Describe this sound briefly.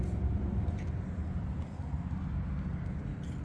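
Steady low rumble of road and tyre noise, as heard inside a moving car, with a few faint clicks.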